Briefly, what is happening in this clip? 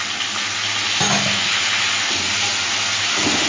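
Tomato puree sizzling loudly in hot oil in a steel kadai with fried potatoes.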